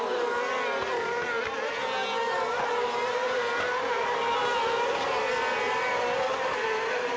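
Engines of several small dirt-track racing buggies running hard together, at high revs that keep wavering up and down as the cars race past.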